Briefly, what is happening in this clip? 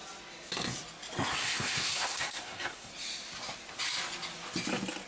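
Metal scraper blade scratching leftover glass and adhesive off a smartphone's frame, with a few sharp knocks of the phone or tools being handled.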